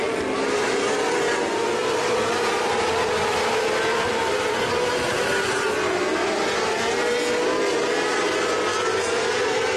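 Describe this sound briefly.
A pack of winged mini sprint cars racing on a dirt oval, many engines running at high revs together, their pitch rising and falling over and over as the cars go round.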